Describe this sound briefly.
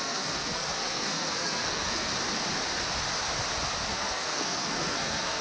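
Glacier waterfall plunging into a deep shaft in the snow: a steady, unbroken rush of falling water.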